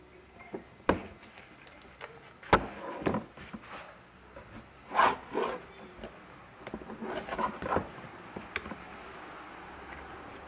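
A metal rod prying and scraping at the handle end of a rusty sanggot knife blade: irregular knocks and scrapes of metal on metal and wood, with a cluster of quick scrapes and knocks about seven seconds in.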